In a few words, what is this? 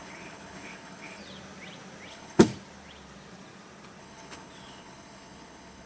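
knock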